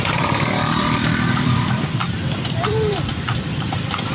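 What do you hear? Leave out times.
Ride in a horse-drawn cart through street traffic: a steady background of motorcycle and car engines, with many small clicks and knocks from the moving cart and the horse's hooves, and voices now and then.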